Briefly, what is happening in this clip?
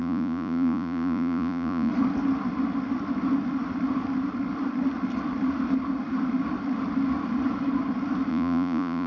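Steady, muffled rush of wind and road noise on a bike-mounted camera riding in a group of road cyclists.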